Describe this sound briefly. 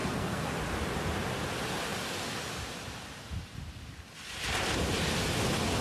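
Small ocean waves breaking and washing up the shore in two surges.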